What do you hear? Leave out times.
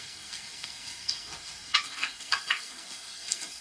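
Plastic food bags crinkling and rustling in short bursts as they are handled, over a steady faint hiss, with a small bird giving a short high chirp a few times.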